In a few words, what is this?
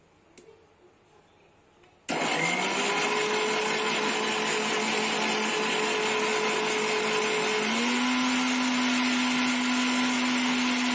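mixer grinder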